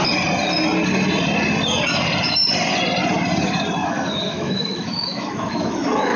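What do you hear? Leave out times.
Street traffic noise from motorcycles, scooters and auto-rickshaws running past, steady throughout.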